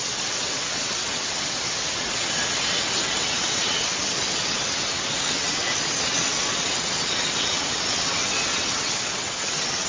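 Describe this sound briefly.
Angle grinder's cut-off wheel cutting through the steel wall of a propane tank: a loud, steady grinding with a high whine.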